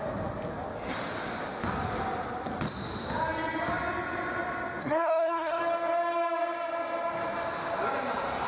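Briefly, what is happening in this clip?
Basketball being dribbled and bouncing on a hardwood gym floor, with voices echoing in a large hall.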